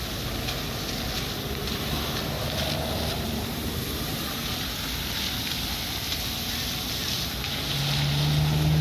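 Steady hiss of water jetting high into the air from a burst water main, mixed with cars passing over the wet road; a passing vehicle's engine hum comes up near the end.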